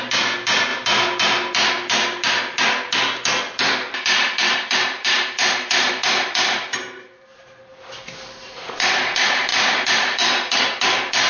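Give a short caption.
Hammer striking steel angle iron clamped to a checker-plate step in a bench vise, beating its flange over the plate's edge, the steel ringing with each blow.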